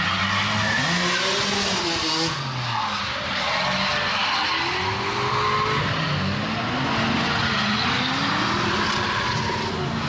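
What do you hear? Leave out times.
Drift cars sliding through the corners: engines revving hard, their pitch rising and falling again and again, over a continuous screech of tyres spinning sideways.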